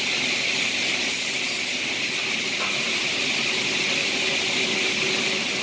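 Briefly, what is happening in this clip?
Retro C component saw line running: a steady high rushing whine of the spinning circular saw blades over a steady motor hum.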